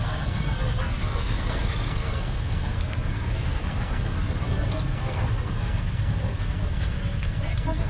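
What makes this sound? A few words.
street ambience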